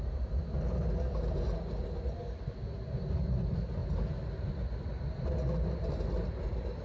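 Tram running sound for an H0 model tram: a steady low rumble with motor hum and a faint high whine, getting louder about half a second in as the long tram moves.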